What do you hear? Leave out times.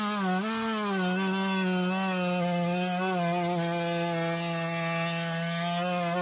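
Chainsaw on an Alaskan chainsaw mill running under load as it rips a small cedar log lengthwise.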